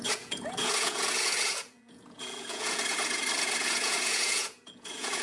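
Benchtop drill press running a hole saw that grinds and rasps into a metal plate, lubricated with WD-40. The cut goes in three stretches, broken twice by short gaps.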